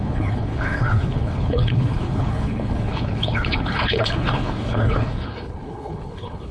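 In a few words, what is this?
fish splash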